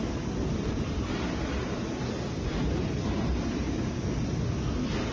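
Automatic empty-bottle bagging machine running: a steady rushing noise that swells slightly now and then.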